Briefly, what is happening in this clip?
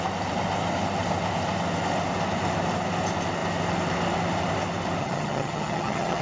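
Crown Sumo rice combine harvester running steadily while it cuts standing rice, its engine and machinery making a continuous loud drone with a steady low hum.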